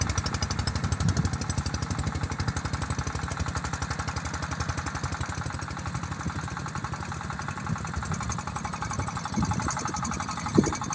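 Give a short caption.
Single-cylinder diesel engine of a công nông two-wheel-tractor cart chugging steadily under load as it hauls a heavy load of corn over rough ploughed ground.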